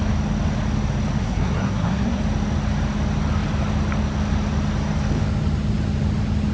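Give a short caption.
Steady low engine hum, an unchanging drone with a stack of deep overtones.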